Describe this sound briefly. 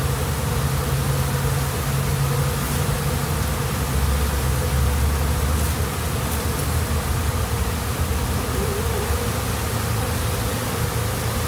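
Many honey bees flying in and out of a busy hive entrance, making a steady, continuous buzzing drone.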